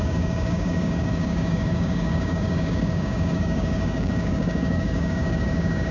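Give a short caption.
Helicopter in steady flight heard from inside the cabin: an unchanging drone of engine and rotor noise, with a low steady hum and a few higher steady whining tones over a rushing noise.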